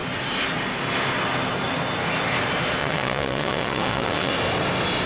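Jet airliner passing low overhead: a very loud, steady rushing engine noise that grows a little over the first second.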